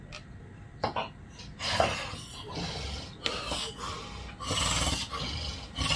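A sleeping person snoring loudly, a run of noisy snorting breaths one after another starting about one and a half seconds in. This is the snoring of obstructive sleep apnea.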